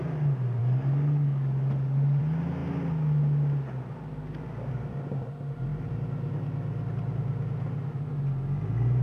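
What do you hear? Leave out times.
Tube-frame rock buggy's engine revving up and falling back again and again as it crawls up boulders under load.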